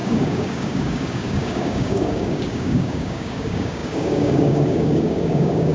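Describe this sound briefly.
Thunder rumbling over steady rain.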